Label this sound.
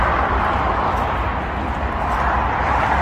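road traffic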